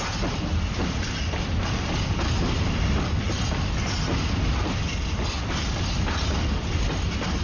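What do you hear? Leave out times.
Empty open freight wagons rolling slowly through a station, their wheels clattering and knocking continuously over the joints and turnouts, with a faint high squeal. The loud clatter comes from the train being taken through the station on a side track in poor condition.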